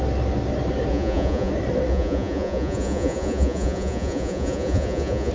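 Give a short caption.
Steady low rumble of a car driving, heard from inside the cabin: engine and tyre noise on the road.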